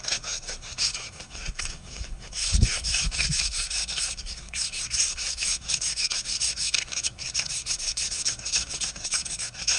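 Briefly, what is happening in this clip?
A knife blade scraping along a thin painted metal window strip in quick repeated strokes, shaving off the old white coating.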